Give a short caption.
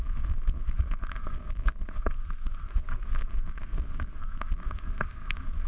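Mountain bike descending a rough, wet dirt trail, heard from a rider-mounted camera: steady wind buffeting the microphone, with constant rattling and knocking from the bike over the bumps.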